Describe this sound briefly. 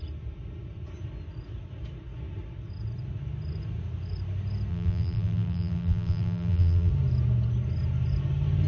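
CSX double-stack intermodal container train rolling past.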